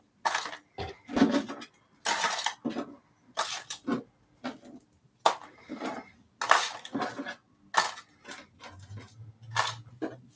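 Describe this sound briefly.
Short, irregular bursts of rustling and clinking from things being handled by hand, a dozen or so with brief gaps between them.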